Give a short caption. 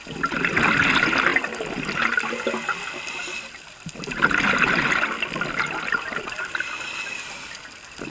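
Scuba diver breathing through a regulator underwater, picked up through the GoPro housing.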